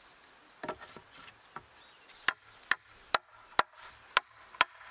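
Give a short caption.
Hatchet blows on peeled round pole wood.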